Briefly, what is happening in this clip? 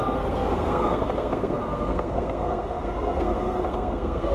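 Heavy diesel earthmoving machinery running steadily under load, its engine pitch shifting up and down.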